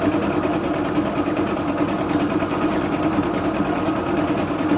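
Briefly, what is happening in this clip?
CNY E960 computerized sewing and embroidery machine running steadily in sewing mode, stitching a straight seam through felt.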